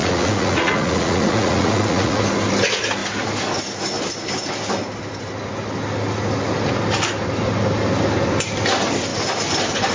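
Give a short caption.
Drilling rig's engine running steadily, with scattered metallic clanks and knocks of pipe tongs and chain working the drill pipe on the rig floor.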